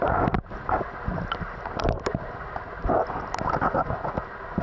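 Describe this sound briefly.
Stream water gurgling and sloshing around a camera held just under the surface, coming in uneven swells, with a few sharp knocks and clicks from the submerged camera being handled.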